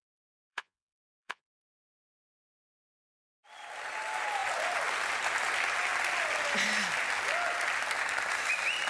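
Four sharp clicks, evenly spaced about three quarters of a second apart, then a pause, then audience applause that starts about three seconds in and holds steady, with a few voices calling out over it.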